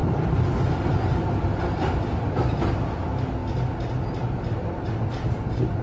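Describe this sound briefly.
A 1960 Duewag GT8 tram running along the track, heard from inside the car: a steady low rumble from the wheels and running gear.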